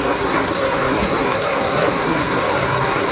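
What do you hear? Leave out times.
Mobile soil screener running, its engine driving the agitator that shakes the steel mesh deck, with a tracked excavator's engine working alongside as hardcore is tipped on and rattles across and through the screen.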